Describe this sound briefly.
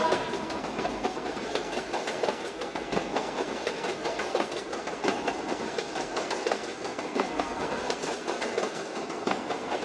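Passenger coaches of a long-distance train rolling past close by, wheels clacking steadily over the rail joints.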